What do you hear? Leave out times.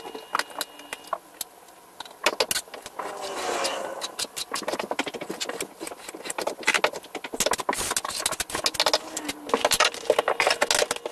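Tools and materials being handled on wooden stairs: scattered clicks, knocks, light clatter and scrapes.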